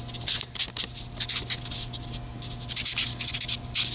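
Pen scratching on a spiral notebook page close to the microphone, in quick irregular strokes, with a dense run of strokes near the end.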